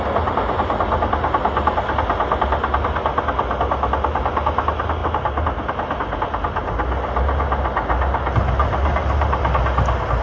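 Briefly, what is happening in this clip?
Caterpillar crawler bulldozer's diesel engine running steadily as the dozer pushes snow, with the clatter of its tracks.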